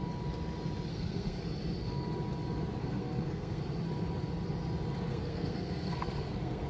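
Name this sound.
ambient rumble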